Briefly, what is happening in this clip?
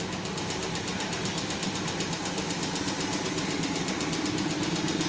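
Hiss of a gravity-feed spray gun spraying paint onto a motorcycle fuel tank over a steady running motor hum.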